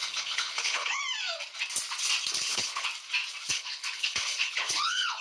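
A small pet animal crying in a few high calls that rise and fall in pitch, one about half a second in and more near the end, over rustling and scattered clicks.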